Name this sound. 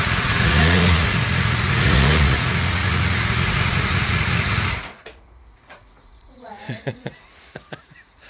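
motorcycle engine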